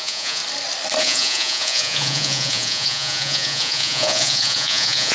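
Cubed raw potatoes sizzling and crackling in hot oil with nigella seeds, freshly added to the pan. The sizzle grows louder about half a second in as more potato pieces go in.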